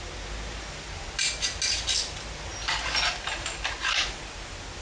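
Small metal Russian medals clinking against one another as they are handled, in two short runs of light clinks, the second about halfway through.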